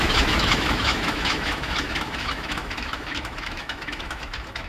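The 1929 Ford Trimotor's radial engines idling and running down after shutdown, the propellers coasting toward a stop. The firing beats slow and fade steadily.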